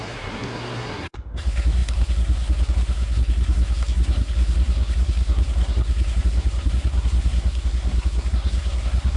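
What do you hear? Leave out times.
A vehicle's engine running with rain falling.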